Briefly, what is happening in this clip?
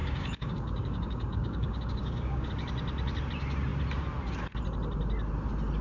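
Birds calling over a steady low background noise, with a fine, fast trill running through it.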